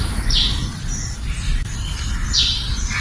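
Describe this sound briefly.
Outdoor ambience: birds chirping and calling in short, repeated calls over a low rumble of background noise.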